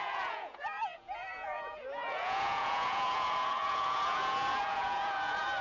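A crowd of students shouting and cheering. About two seconds in, the voices merge into one long, loud held yell that stops at the very end.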